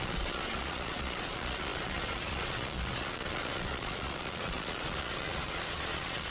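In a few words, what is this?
rain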